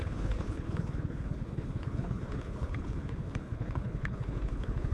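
Yamaha R15 V3's single-cylinder engine running as the motorcycle rides along, with tyre hiss on the wet road and a few scattered sharp ticks.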